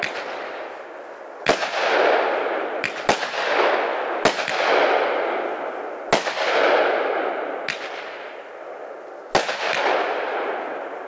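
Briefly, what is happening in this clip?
Caliber Storm Chaser 200 g consumer fireworks cake firing its shots.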